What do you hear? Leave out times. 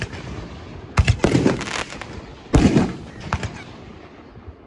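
Fireworks display.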